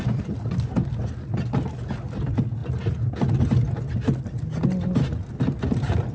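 Hooves of a pair of carriage horses clip-clopping along a heath track as they pull a horse-drawn carriage, over a steady low rumble.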